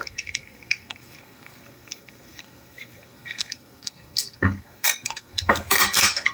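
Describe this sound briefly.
Small plastic toy train truck parts clicking and tapping on a tabletop as they are taken apart by hand.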